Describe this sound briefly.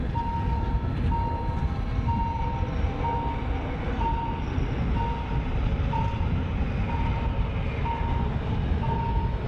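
Red Rhaetian Railway metre-gauge carriages passing close by, a dense low rumble of wheels on rail.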